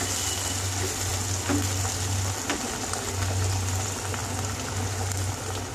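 Pumpkin and potato curry sizzling steadily in a nonstick pan on a gas burner, water just added to the hot oil and spices so it can simmer, with a couple of faint knocks in the middle.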